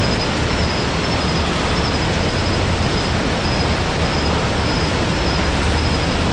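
Crickets chirping: a faint high trill at one pitch, coming and going in short repeated bursts over a steady hiss.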